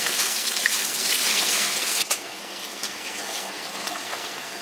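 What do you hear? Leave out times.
Food sizzling as it fries in a hot pan, with stirring, as a dense steady hiss.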